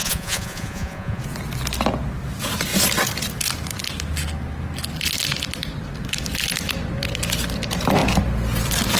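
Clear plastic packaging being handled and pulled, crinkling in irregular bursts of crackles, with one sharp loud crackle near the end.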